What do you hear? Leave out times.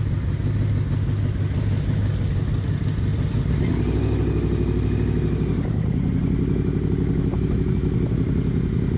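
Large touring motorcycle's engine idling with a steady low rumble.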